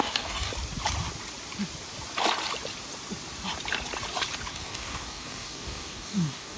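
Water splashing and sloshing in irregular bursts, as hands and bodies work in shallow water while hand-fishing for catfish.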